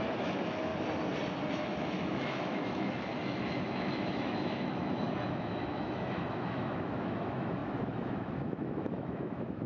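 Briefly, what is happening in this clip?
The four Pratt & Whitney F117 turbofan engines of a Boeing C-17A Globemaster III at takeoff power, a continuous heavy jet roar.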